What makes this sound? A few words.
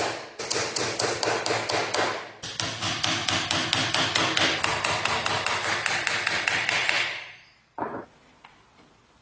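hammer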